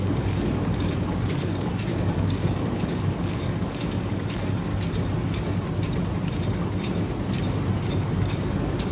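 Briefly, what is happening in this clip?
Automatic disposable-spoon feeding and packaging machine running: a steady mechanical hum with rapid, continuous clicking and rattling as it feeds plastic spoons onto its conveyor.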